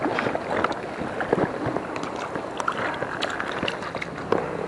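Water lapping and splashing, with many small irregular clicks.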